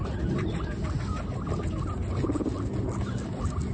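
Guinea pigs chewing and biting into fresh tomato slices: a steady run of small, quick, wet chewing clicks from several animals at once.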